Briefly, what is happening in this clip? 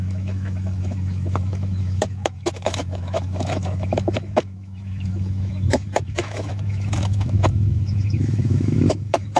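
A hatchet chopping into green bamboo poles: sharp, irregular knocks, often several in quick succession, over a steady low motor hum.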